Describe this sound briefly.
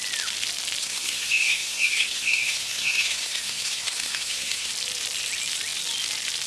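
Steady hiss of splashing, running water.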